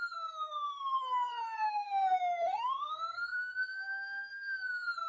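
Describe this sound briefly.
Emergency siren heard close up, sounding a slow wail: each cycle rises quickly in pitch.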